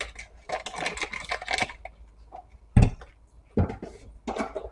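Paper wrapper being peeled off a stick of butter: dry rustling and crinkling over the first two seconds, with more rustling near the end. Two dull knocks come about three and four seconds in.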